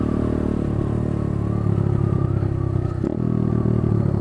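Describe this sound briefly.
Pit bike engine running as it is ridden along a street, its pitch climbing and falling several times as the throttle is opened and closed.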